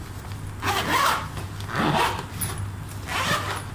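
Zipper on a black fabric backpack pocket being pulled in three short strokes, about a second apart.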